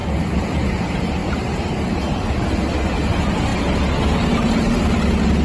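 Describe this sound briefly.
Diesel engines of parked fire trucks running, a steady low rumble.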